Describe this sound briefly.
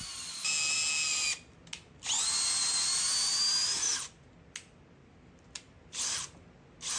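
Benchtop drill press running steadily as its bit bores holes through a wooden board.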